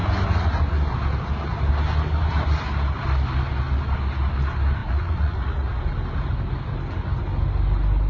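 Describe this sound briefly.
Steady road noise from a semi-truck close by on a snow-covered highway: its engine rumbles low and its tyres run on snow.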